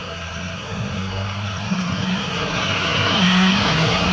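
A car driving past on the wet street, the hiss of its tyres on the wet road swelling to a peak near the end, over a steady low hum.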